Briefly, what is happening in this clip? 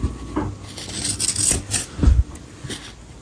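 Fabric scissors snipping through the seam allowance at the corners of a sewn, batting-lined fabric piece. The snips are short and crisp and come at irregular intervals.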